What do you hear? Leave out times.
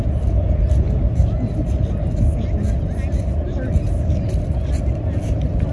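Steady low outdoor rumble with faint voices of people talking in the background.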